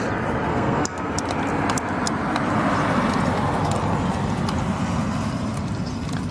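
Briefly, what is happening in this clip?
A road vehicle passing by.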